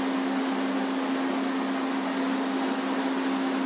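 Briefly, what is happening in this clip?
Paint spray gun hissing over a steady mechanical hum.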